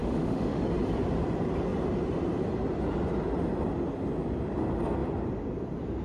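New York City subway train running along a track through an underground station, a steady loud rumble of wheels and cars on the rails that eases slightly near the end as the last car goes by.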